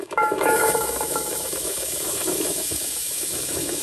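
Chopped onions, celery and carrots sizzling in hot rendered beef fat in a pan, the sizzle jumping up about half a second in with a short metallic ring as they go in, then hissing steadily.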